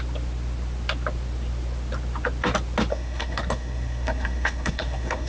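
Typing on a computer keyboard: separate keystroke clicks, sparse at first with a short pause, then a quicker run of keystrokes through the second half, over a steady low hum.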